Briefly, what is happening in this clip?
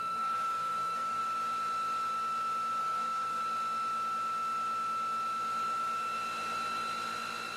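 Electric motor-and-generator test rig (the ReGen-X Quantum Motor setup) running steadily at speed, with an even high-pitched whine.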